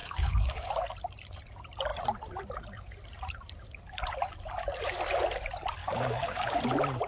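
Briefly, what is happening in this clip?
Shallow seawater sloshing and trickling in irregular splashes.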